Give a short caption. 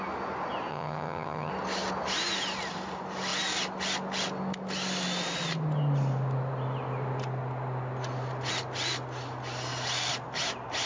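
Cordless drill driving a screw through PVC pipe into the wooden frame.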